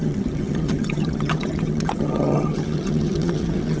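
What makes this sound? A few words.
motor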